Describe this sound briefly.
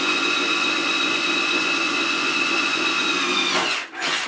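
Cordless drill boring a mounting hole through aluminum flat bar: two short blips of the motor.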